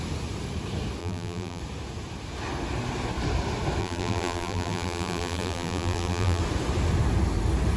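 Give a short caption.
Rough sea breaking against the concrete tetrapods of a breakwater.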